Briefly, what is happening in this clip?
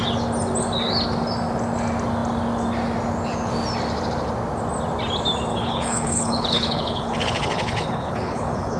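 Wild birds calling outdoors: scattered short, high chirps and calls throughout, over a steady low hum and a constant background hiss.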